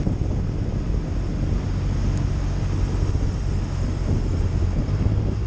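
Touring motorcycle engine running steadily at road speed, with wind rushing over the microphone. The engine note rises slightly about five seconds in.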